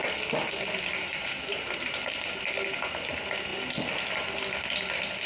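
Chopped onions, green chillies, garlic and ginger frying in hot oil with cumin in a pressure cooker pan: a steady sizzle dotted with small crackles and pops, the onions just added to the hot oil.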